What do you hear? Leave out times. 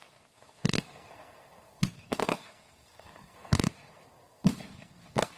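Aerial fireworks shells bursting overhead: an irregular series of about a dozen sharp bangs, some coming in quick pairs and triplets, with short quiet gaps between them.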